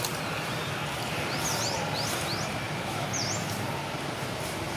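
Steady outdoor background noise with a few short, high chirps: several in quick succession about two seconds in and one more about three and a half seconds in.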